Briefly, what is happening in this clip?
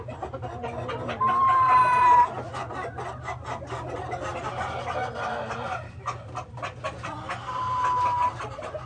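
Aseel chickens in a pen: hens clucking continuously while the rooster crows, with a few short, louder calls.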